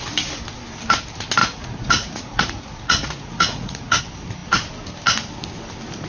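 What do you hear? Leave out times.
Machete chopping into a tree branch.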